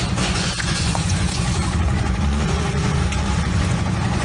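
A motor running steadily with a low rumble, with a few light knocks and scrapes from a hoe working wet clay.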